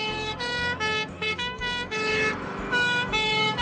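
Fire engine siren sounding in a two-tone pattern, switching pitch a few times a second.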